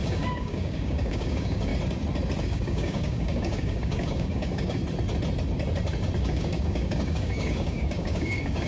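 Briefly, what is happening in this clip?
Freight cars of a mixed freight train, covered hoppers and tank cars, rolling past at close range: a steady rumble of steel wheels on rail, with clicking as the wheels cross rail joints.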